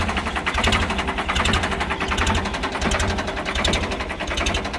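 Ford 3600 tractor's three-cylinder diesel engine running with a rapid, even exhaust beat, the Ford tractor's characteristic "fakara" bark.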